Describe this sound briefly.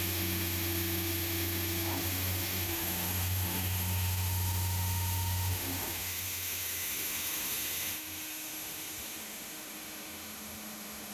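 CNC machining center milling steel with a five-insert Palbit Tetrafeed high-feed roughing cutter. A steady machine hum runs under a constant hiss of cutting.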